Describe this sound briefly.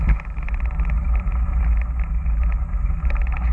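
Mountain bike riding a rough dirt singletrack, heard from a bike-mounted camera: a steady low rumble of wind and motion on the microphone, with frequent knocks and rattles as the bike goes over bumps.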